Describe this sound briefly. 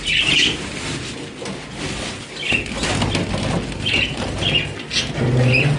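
Small caged Bengalese finches giving short, scattered chirps, over low rustling and handling noise.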